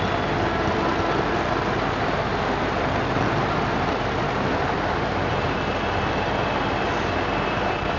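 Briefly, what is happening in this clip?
Steady room noise in a lecture hall: an even, unbroken hiss and rumble with no speech.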